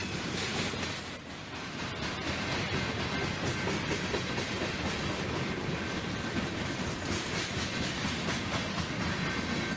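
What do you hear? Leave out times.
Freight train rolling past at speed: the steady rumble of steel wheels on rail with clickety-clack over the joints, and a few brief high wheel squeals.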